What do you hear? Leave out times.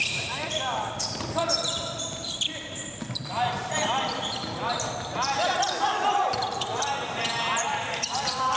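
Live court sound of a basketball game in a large hall: the ball bouncing on the hardwood, sneakers squeaking, and players calling out to each other.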